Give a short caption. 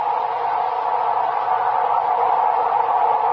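Police radio static from an old recording of radio traffic: a steady hiss in a narrow middle band.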